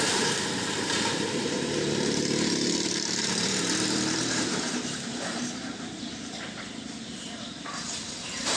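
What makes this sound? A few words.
engine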